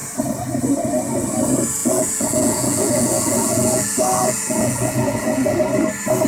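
Ultimaker 2 3D printer at work: its stepper motors whine in short pitched tones that change and break off every fraction of a second as the print head moves back and forth, over a steady fan hiss. A brief louder tone sounds right at the start.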